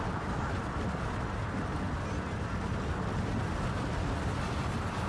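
Steady road and engine noise inside a moving car.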